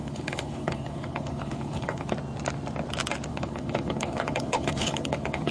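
Scattered, irregular small clicks and creaks of a soft, rubbery plastic dinosaur figure being squeezed and worked by hand as its tail peg is forced against the body socket, over a faint low steady hum.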